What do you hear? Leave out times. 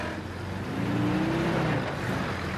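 Nissan GQ Patrol four-wheel drives' engines revving up and down in repeated surges under load, crawling up a steep, loose, rocky hill.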